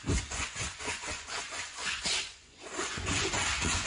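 Wide bristle brush scrubbing acrylic paint onto a stretched canvas, in quick, uneven back-and-forth strokes that scratch over the foil-textured surface, with a short pause about two and a half seconds in.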